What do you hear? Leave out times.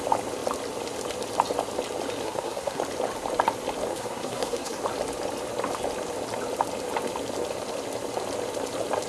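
A pot of thick Jamaican red peas soup boiling, bubbling with scattered sharp pops.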